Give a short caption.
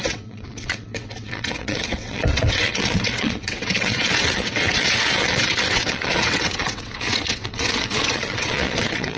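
Spatula scraping and stirring chopped pico de gallo in a glass bowl.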